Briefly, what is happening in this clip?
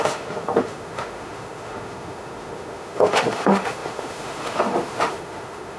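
Hand work on the bare steel inner frame of a van's sliding door: several short bursts of clicking, tapping and rustling.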